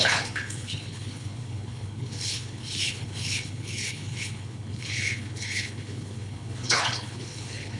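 Mühle R89 safety razor scraping through shaving lather and stubble in a run of about seven short strokes. A louder swish near the start and another near the end, over a low steady hum.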